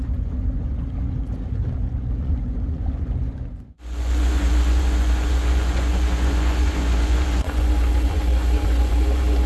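Boat's outboard motor running steadily under way, a low hum with a rushing noise over it. It breaks off for a moment about four seconds in and picks up again a little louder.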